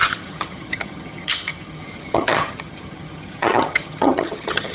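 Scattered clicks and short knocks of a paintball marker's plastic grip frame and small parts being handled and set down on a table during disassembly, with a few louder knocks through the middle of the stretch.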